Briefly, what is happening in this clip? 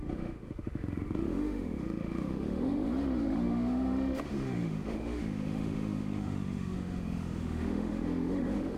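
Dirt bike engine being ridden hard, heard close up.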